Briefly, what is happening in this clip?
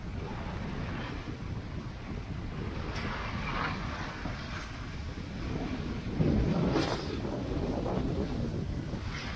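Wind rushing over the microphone of a moving skier.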